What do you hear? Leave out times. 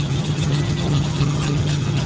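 Outdoor background: a steady low rumble with fast, high-pitched chirping clicks running through it.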